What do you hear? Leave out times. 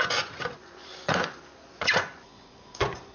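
Food packages, cartons and produce being set down into clear plastic fridge storage bins: a string of light taps, knocks and plastic clatters.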